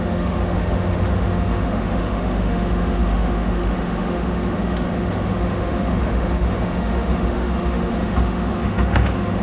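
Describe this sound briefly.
A steady low hum.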